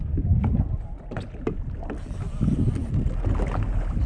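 Wind rumbling on the microphone aboard an open fishing boat at sea, with scattered short knocks and clicks.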